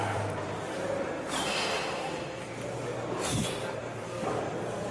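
A person breathing hard during seated cable rows, with three sharp breaths a couple of seconds apart. The one about three and a half seconds in is the loudest. A steady low hum runs underneath.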